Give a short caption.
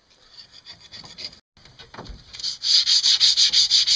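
A knife blade scraping barnacles and marine growth off a bronze boat propeller blade in quick repeated strokes.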